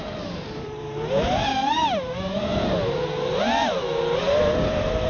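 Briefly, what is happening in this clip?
A camera drone's electric motors and propellers whining close to the camera.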